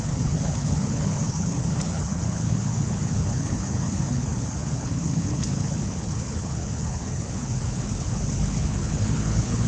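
Steady outdoor background noise: a continuous low rumble with a steady high-pitched hiss over it and a couple of faint ticks.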